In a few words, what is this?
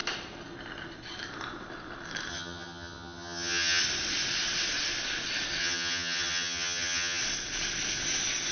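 saliva ejector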